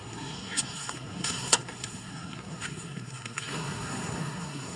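An engine running steadily, heard as a low hum, with a few light clicks and taps as metal parts and tools are handled around a fuel filter; the sharpest click comes about one and a half seconds in.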